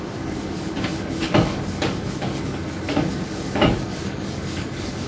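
Whiteboard duster wiping across a whiteboard to erase writing, repeated rubbing strokes with a few louder swipes about a second apart.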